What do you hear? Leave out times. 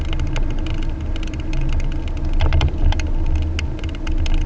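Car driving at low speed, heard inside the cabin: a steady low rumble of road and engine with frequent small clicks and rattles throughout.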